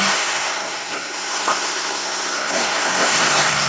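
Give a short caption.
Small two-stroke chainsaw cutting walnut tree limbs.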